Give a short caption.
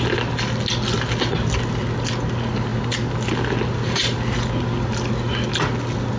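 Close-miked eating of a corn on the cob: scattered short wet mouth clicks, bites and chewing.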